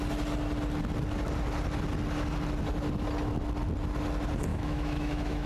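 All-weather lifeboat's diesel engines running steadily under way, with one constant hum running through the noise. Gale-force wind buffets the microphone.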